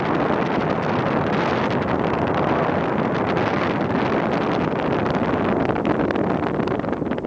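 Steady wind rushing over the camera microphone in flight under a mini paraglider wing.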